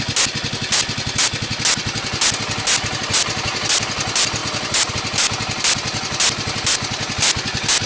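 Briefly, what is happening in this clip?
Honda GB400TT Mk II single-cylinder engine idling steadily.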